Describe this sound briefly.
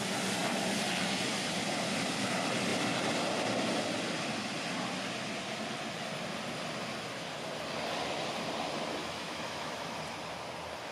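ATR 72-500 twin-turboprop on its landing roll, its two Pratt & Whitney PW127 engines and propellers running loud. The sound swells as the aircraft rolls past.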